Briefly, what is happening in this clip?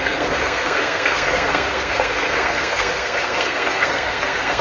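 Risotto simmering in a pan on a gas hob: a faint, steady bubbling hiss.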